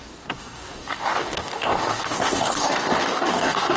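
A Schnauzer in a life vest is dipped into river water and paddles, splashing the surface in quick, irregular splashes. The splashing starts about a second in, after a short hush.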